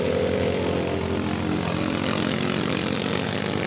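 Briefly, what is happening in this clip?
Small 6.5–8.5 HP racing longtail (ketinting) boat engines running flat out with a steady, high buzz.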